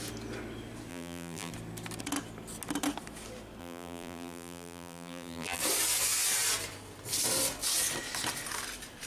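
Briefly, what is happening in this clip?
Pattern pieces slid and rubbed across a flat sheet of 16-gauge steel in irregular scraping swishes, with a few light clicks and taps on the sheet.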